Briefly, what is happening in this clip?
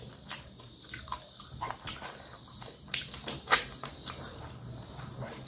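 Close-miked eating by hand: wet chewing and lip smacking on fish curry and rice, a string of irregular sharp smacks.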